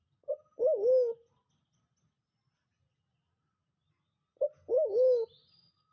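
Sulawesi black pigeon (Turacoena manadensis) calling twice, about four seconds apart. Each call is a short note followed by a longer wavering low coo.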